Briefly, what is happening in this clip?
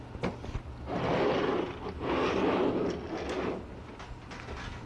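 Workbench handling noises.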